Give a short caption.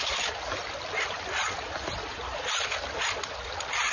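Radio-controlled rock crawler driving over loose creek-bed stones: its small electric motor whirring in short, varying bursts while the tyres and chassis crunch and clatter on the rocks.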